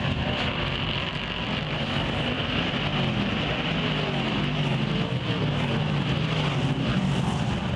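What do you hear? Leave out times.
BriSCA Formula One stock cars' V8 engines racing past in a pack. The engine notes rise and fall in pitch, one car after another, without a break.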